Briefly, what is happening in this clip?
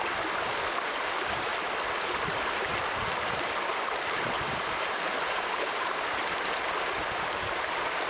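Steady rushing of flowing water, an even unbroken hiss with no pauses.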